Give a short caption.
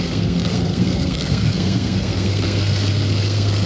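Heavy rain beating on the car's roof and windscreen, heard from inside the moving car, with its road noise underneath.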